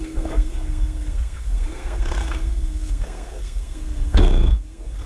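Loud, harsh calls traded between giant otters and people in a boat imitating the otters' noises. There are four calls, the last two the loudest, over a steady low rumble.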